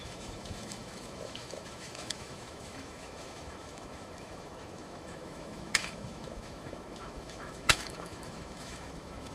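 Scent hounds moving through woodland undergrowth: faint rustling with a few sharp snaps, the two loudest about five and a half and seven and a half seconds in.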